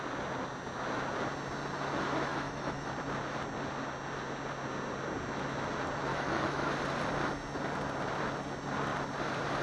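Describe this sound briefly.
Wind rushing over the onboard camera of a radio-controlled model seaplane in flight, with the steady hum of its motor underneath.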